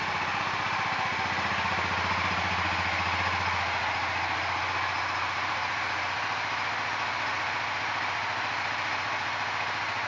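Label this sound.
motorcycle engine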